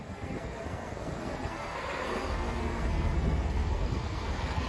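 Chiltern Railways Class 165 diesel multiple unit running past along the platform: underfloor diesel engine rumble and wheels on rail, growing louder to a peak about three seconds in.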